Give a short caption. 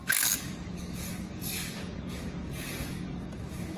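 Cordless impact driver hammering in four short bursts, tightening a field-installable hydraulic hose fitting onto its hose with a 5/8 socket.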